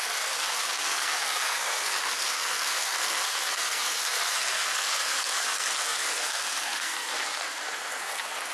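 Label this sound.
stream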